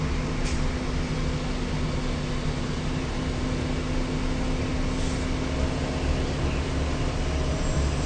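Cummins ISL inline-six diesel engine and Allison automatic transmission of a 2008 Gillig Phantom transit bus running steadily as the bus drives, heard from inside the passenger cabin with a constant low hum. A couple of faint clicks come about a second in and about five seconds in.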